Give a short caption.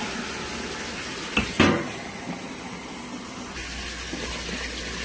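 Water pouring in a steady stream into the Instant Pot's stainless steel inner pot over chicken bones and vegetables, filling it for broth.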